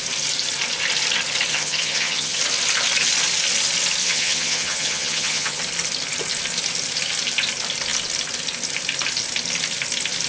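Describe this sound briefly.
Parboiled cassava (mogo) chips deep-frying in a saucepan of hot oil: a steady sizzle thick with fine, fast crackling.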